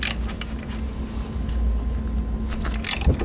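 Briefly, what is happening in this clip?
Scattered light metallic clicks and clinks of hand tools and brake caliper hardware being handled.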